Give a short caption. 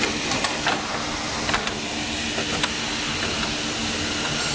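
Comec FIS2 wood milling machine running, with a steady hum and machine noise and scattered sharp clicks.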